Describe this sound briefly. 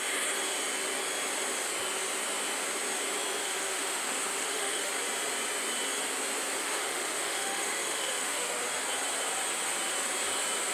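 Upright vacuum cleaner running steadily with its hose attachment sucking air, a constant rush of air with a steady high-pitched whine.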